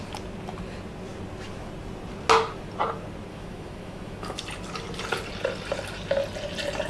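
Water dripping and trickling into a container, with a few light clicks and knocks.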